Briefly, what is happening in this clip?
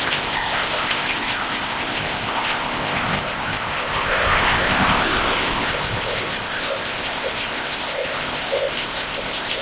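Steady rain falling on wet pavement.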